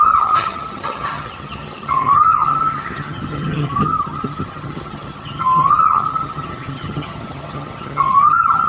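A bird calling over and over, about half a dozen short calls that each rise and then drop in pitch, with soft low rustling between them.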